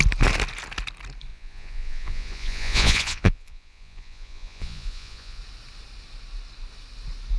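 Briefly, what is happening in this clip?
Whitewater rushing and splashing around a kayak running a steep rapid, with sharp slaps of water against the boat and paddle.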